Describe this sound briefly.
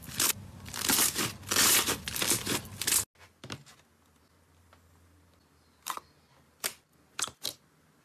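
Hands squeezing and kneading slime, with dense wet crackling and popping.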